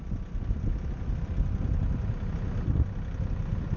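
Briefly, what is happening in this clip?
Compact tractor's diesel engine running steadily as it drives, with wind rumbling on the microphone.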